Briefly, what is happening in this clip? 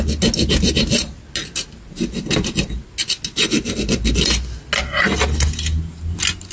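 A small hand file rasping against diecast metal in short, uneven strokes.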